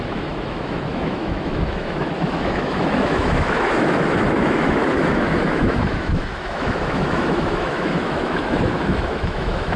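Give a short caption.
Sea waves washing in over a rocky shore, the surf swelling louder a few times and easing between, with wind gusting on the microphone.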